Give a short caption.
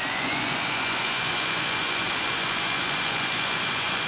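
King Tech K-80 model jet turbine running with a high whistling whine over a rush of exhaust noise, heard in several short cuts.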